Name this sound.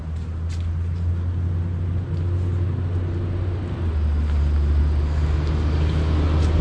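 vehicle engine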